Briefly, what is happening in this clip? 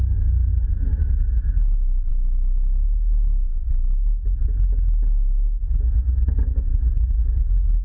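Jeep engine running at low trail speed, heard as a heavy, steady low rumble, with scattered knocks and rattles as the vehicle rolls over rocks and ruts.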